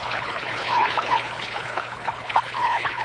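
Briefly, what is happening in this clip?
Wild turkey calling: short clucking notes repeated at irregular intervals, with a few quick rattling bursts among them.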